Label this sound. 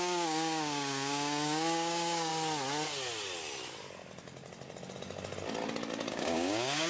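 chainsaw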